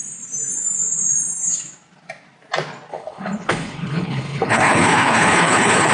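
Camcorder tape audio with a few sharp clicks and short dropouts where the recording cuts. About four and a half seconds in, a loud, steady rushing noise suddenly begins over an outdoor roadside scene.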